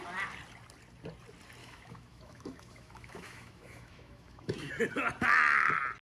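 Pool water sloshing and lapping as a person wades and moves about after being thrown in. Near the end comes a loud voice-like cry that cuts off abruptly.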